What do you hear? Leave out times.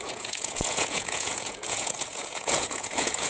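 Clear polythene kit bag crinkling and rustling continuously as hands work it open around a grey plastic model-kit sprue.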